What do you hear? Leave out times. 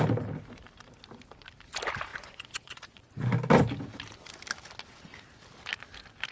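Hands squelching and splashing through wet mud and shallow water among dead twigs while feeling for snails.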